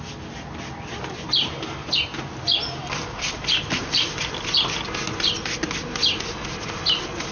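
A bird chirping over and over, short high falling notes about every half second, over light crinkling and tapping from plastic-gloved hands shaping balls of dough.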